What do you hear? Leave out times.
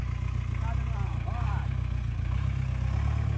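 Ford flatbed truck's engine idling steadily.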